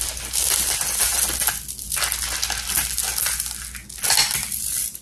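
Plastic bags crinkling and a long strand of beads rustling and clicking as it is lifted and handled, unevenly, with a louder rustle about four seconds in.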